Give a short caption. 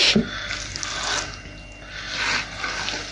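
Minced meat being added by hand to a bowl of mince.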